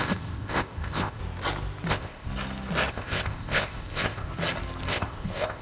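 Hand ratchet with a T25 Torx socket clicking in a steady rhythm, about two to three strokes a second, as Torx screws are run in.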